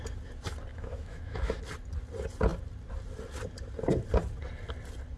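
Hands kneading and squeezing a ball of seitan dough on a wooden board: soft, sticky squishing with a few light knocks against the board, the loudest about four seconds in.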